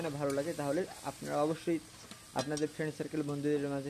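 Sliced onions sizzling in hot oil in an iron karahi, stirred and scraped with a metal spatula, with a person's voice over the frying.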